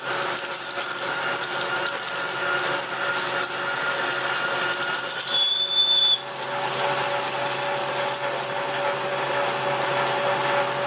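Metal lathe spinning an aluminium workpiece while a large twist drill cuts into it: a steady machine hum with a brief high-pitched squeal about five seconds in.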